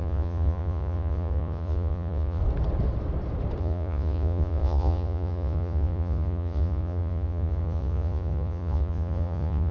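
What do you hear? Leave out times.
Bicycle riding along: steady wind rumble on the camera's microphone, with tyre and road noise.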